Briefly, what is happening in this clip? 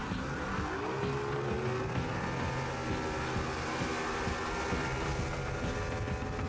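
Yamaha V6 200 two-stroke outboard motor running hard as the boat gets up to speed.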